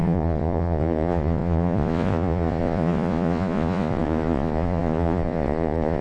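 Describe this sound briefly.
Heavy wind rush on the camera microphone over a Suzuki GSX-R sport motorcycle's engine on the move, the engine note shifting up and down in pitch as the throttle changes through the bends.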